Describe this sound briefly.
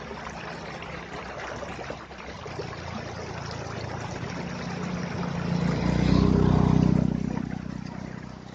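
Water running over rocks and along a small stream, a steady rushing splash that grows quieter after the midpoint.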